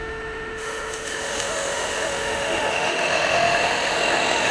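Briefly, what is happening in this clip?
Wood lathe spinning a spindle blank while a 3/4-inch roughing gouge cuts it round: a steady hiss of the cut over the lathe's even hum.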